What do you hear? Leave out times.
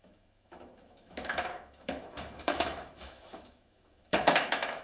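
Table football game in play.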